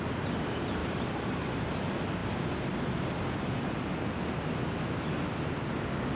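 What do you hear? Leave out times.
Steady, even rushing city background noise with no distinct events.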